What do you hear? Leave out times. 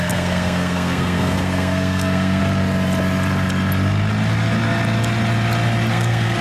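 Small motorboat's engine running steadily under way, over a constant rush of wind and water noise.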